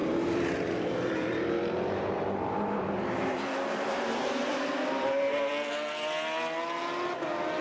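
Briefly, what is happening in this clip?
Porsche 911 GT1's twin-turbo 3.2 L flat-six running steadily up close. After a cut, race car engines accelerate around a circuit, their pitch climbing through the gears and dropping at each shift, with several cars passing.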